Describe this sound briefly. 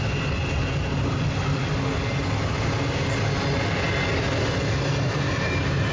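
Double-stack intermodal freight cars rolling past, with a steady rumble of steel wheels on rail. Over it, wheels squeal in several high, held tones that come and go.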